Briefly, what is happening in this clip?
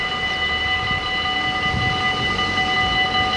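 Electric level-crossing bells ringing steadily while the half-barriers rise.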